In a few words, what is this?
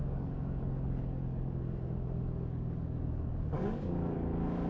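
car exhaust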